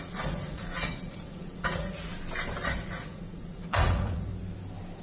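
Wooden spatula scraping and tapping on a metal tawa as a jowar roti is turned over, with a sharp knock about four seconds in.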